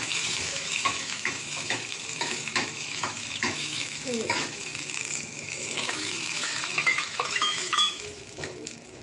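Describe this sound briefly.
Cumin, onion and curry leaves sizzling in hot oil in a small steel tempering pan while a ladle stirs and scrapes.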